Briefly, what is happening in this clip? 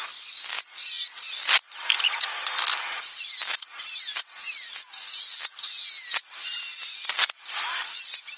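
Angle grinder with a thin cut-off wheel cutting relief slots into a 16-gauge sheet steel strip. The sound is mostly high-pitched and cuts in and out many times in quick succession.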